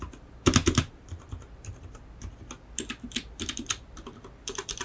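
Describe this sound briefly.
Typing on a Ninja 71 mechanical keyboard with untuned spacebar stabilizers: irregular runs of key clacks.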